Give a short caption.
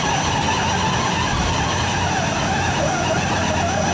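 Electric drive motor and geartrain of a radio-controlled 1/6-scale truck on an Axial Wraith chassis, a steady whirring whine that wavers in pitch as it drives across grass.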